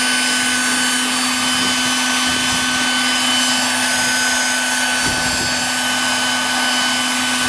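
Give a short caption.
Radio-controlled MD900 scale model helicopter with a blowhole (NOTAR-style) tail, running at a steady governed headspeed after its spool-up. A steady whine with several fixed tones over the hiss of rotor and tail-fan air.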